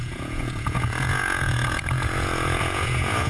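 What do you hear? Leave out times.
Small dirt bike's engine running and revving while being ridden.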